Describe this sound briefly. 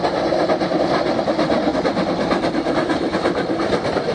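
A train hauled by Andrew Barclay steam tank locomotives approaching and passing close by.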